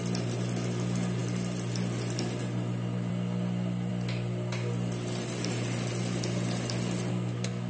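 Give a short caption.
Mitsubishi industrial sewing machine stitching a seam through layers of cloth and non-woven mask fabric.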